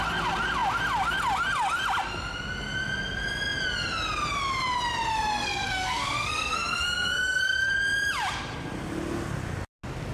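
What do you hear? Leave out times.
UK ambulance sirens from a London Ambulance Service Mercedes Sprinter ambulance and Skoda Octavia rapid response car, switching between a fast yelp and a slower rising-and-falling wail over the rumble of traffic.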